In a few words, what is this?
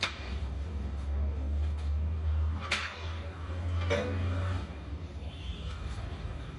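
knocking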